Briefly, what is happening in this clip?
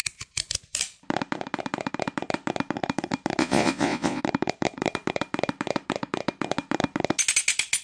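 Close-miked ASMR trigger sounds, mostly clicks.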